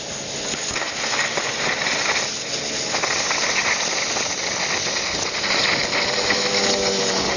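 Arc welding on a steel beam: the steady crackling hiss of the welding arc, briefly breaking about two seconds in, with an engine running underneath.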